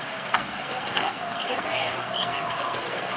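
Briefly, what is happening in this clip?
Hoofbeats of a horse cantering and trotting on sand arena footing, a regular beat.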